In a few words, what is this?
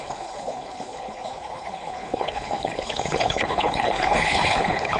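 bubbles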